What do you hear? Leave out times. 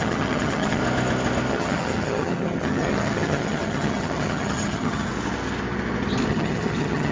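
Toro Power Clear R-Tech snowblower's 141cc Briggs & Stratton two-stroke engine catching at once and running.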